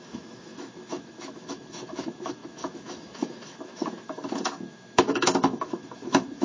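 Screwdriver backing screws out of the plastic bottom case of a Commodore 1541 disk drive: light scraping and small clicks of the bit in the screw heads, with a louder burst of clicking and scraping about five seconds in.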